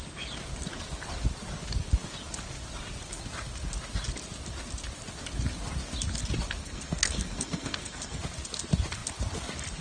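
Hoofbeats of a horse moving around a sand riding arena, an irregular run of low thumps.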